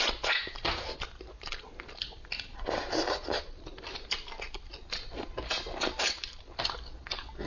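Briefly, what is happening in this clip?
Close-miked eating: a person biting and chewing chicken meat off the bone, with many quick, wet mouth clicks and smacks and a few longer smeared mouth sounds.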